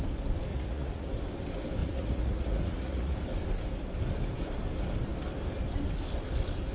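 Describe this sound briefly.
Wind buffeting the microphone of a bicycle rider moving through rainy city traffic, a steady rough rumble with the hiss of tyres on a wet street.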